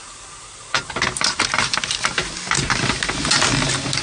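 Irregular clicks and knocks of a video camera being handled and turned around, starting about a second in after a quiet moment.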